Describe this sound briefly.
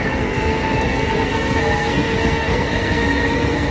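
Traction motors of a British Rail Class 317 electric multiple unit whining as the train pulls away from a station. Several tones climb slowly together in pitch as it gathers speed, over a steady rumble.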